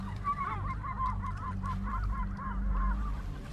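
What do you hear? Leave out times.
A flock of gulls calling, many short arched cries overlapping.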